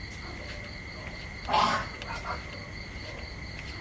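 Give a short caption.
Insects calling steadily in the grass: one high continuous trill.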